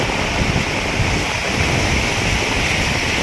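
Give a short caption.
Heavy rain pouring steadily onto a paved road, with runoff water flowing along the roadside into a culvert drain, and wind rumbling on the microphone.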